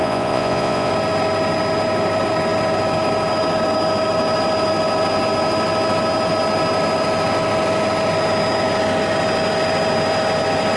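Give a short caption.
Aircraft engine running steadily, heard from inside the cabin: a constant rushing noise with several steady whining tones over it.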